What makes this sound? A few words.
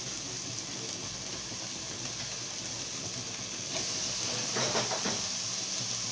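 frying food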